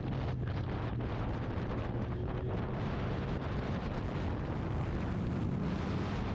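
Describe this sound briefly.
Suzuki Hayabusa's inline-four engine heard from the rider's seat while riding.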